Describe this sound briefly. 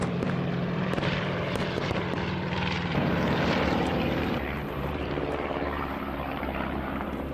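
Piston engines of a First World War replica triplane and biplane flying a mock dogfight: a steady propeller drone whose pitch shifts a few times as the aircraft manoeuvre, with occasional sharp cracks over it.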